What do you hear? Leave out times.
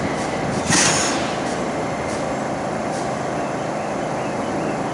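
New York City subway train running steadily with an even hum.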